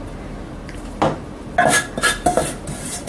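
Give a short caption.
Wooden spoon stirring sliced almonds and coconut flakes in a stainless steel pot: scraping, with scattered sharp knocks of the spoon against the pot.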